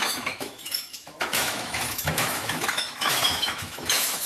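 Things in a room being smashed: repeated crashes and breaking, with clinking debris.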